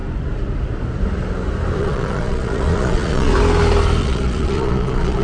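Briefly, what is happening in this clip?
Street traffic: a steady low rumble.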